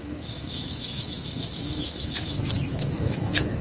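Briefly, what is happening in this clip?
Insects trilling steadily at a high pitch.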